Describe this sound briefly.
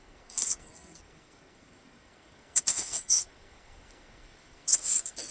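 Rat squeaking.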